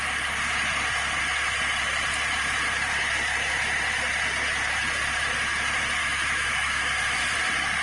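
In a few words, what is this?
fire engine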